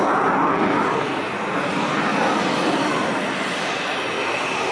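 F-16 fighter jet flying overhead: a loud, steady rushing jet-engine noise that eases slightly about one and a half seconds in.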